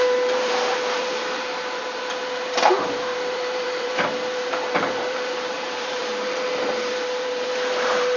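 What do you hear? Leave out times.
A steady whine, one held tone with overtones.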